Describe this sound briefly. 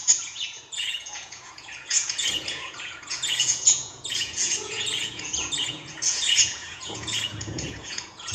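Budgerigar chattering and chirping without a break: a fast, high stream of chirps and warbles.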